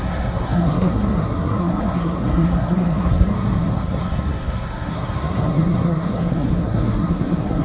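Aircraft engines running on an airport apron: a steady low rumble with a constant high-pitched whine over it.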